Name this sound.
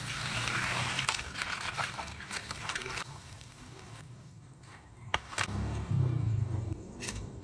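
pouring liquid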